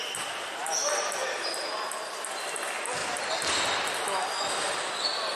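Reverberant sports-hall ambience during a table tennis tournament: scattered sharp clicks of celluloid-type table tennis balls hitting bats and tables at neighbouring tables, short high squeaks of shoes on the hall floor, a few dull thumps, and background chatter.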